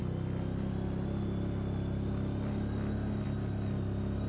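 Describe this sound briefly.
ATV engine running under load, its pitch rising and falling with the throttle.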